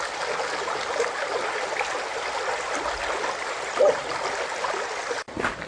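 Steady rush of a flowing mountain stream, the water running over stones. The sound cuts out abruptly near the end and a few short knocks follow.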